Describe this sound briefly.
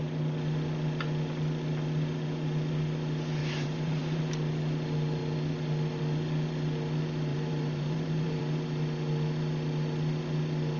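Steady electrical hum, a low tone with several higher ones over a faint hiss.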